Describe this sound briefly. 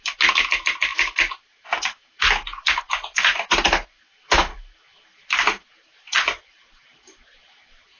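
Typing on a computer keyboard: single key presses and quick runs of keystrokes.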